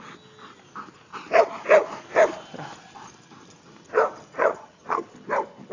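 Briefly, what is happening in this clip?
Dogs barking in short, sharp barks at a model airplane they are chasing.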